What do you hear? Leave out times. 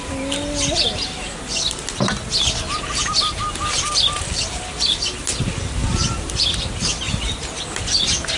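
Small birds chirping and twittering.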